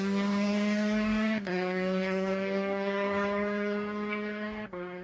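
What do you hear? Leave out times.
A Ford Fiesta rally car's engine at full throttle on gravel, revs climbing and falling back with each gear change, with the hiss of tyres on loose gravel.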